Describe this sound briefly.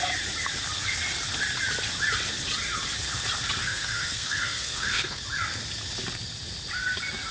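Forest ambience: a steady, high insect drone with many short, repeated bird chirps throughout, and a few faint knocks of a knife cutting a cabbage on a wooden chopping block.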